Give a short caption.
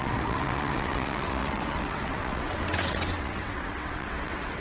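Steady road traffic noise in the background, with a few brief crackles as a roll of camouflage cohesive tape is unrolled and handled.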